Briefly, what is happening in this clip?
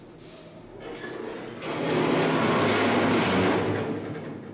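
Doors of an old Thyssen inclined elevator sliding shut.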